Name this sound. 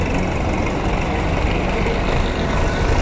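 tractor engine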